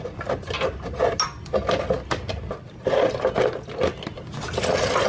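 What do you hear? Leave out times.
Irregular clicks and knocks of a hand tool working the coolant drain bolt under a Kawasaki Vulcan 900.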